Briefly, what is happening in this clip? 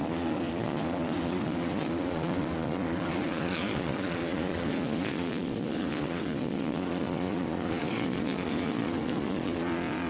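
A pack of dirt bikes and ATVs riding together: several engines run and rev at once, their pitch rising and falling. The sound is heard close up from aboard one of the quads.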